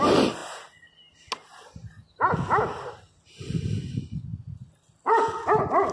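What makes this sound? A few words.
dog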